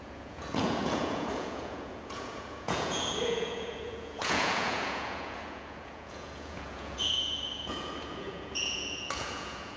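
Badminton rally: rackets striking the shuttlecock about eight times, each hit sharp and echoing around the hall. Short squeaks from shoes on the court floor come between some of the shots.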